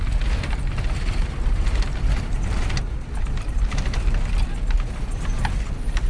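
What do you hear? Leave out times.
Moving vehicle driving over a rough, cracked road and dirt track: a steady low rumble with frequent rattles and knocks from the vehicle's body and window frame.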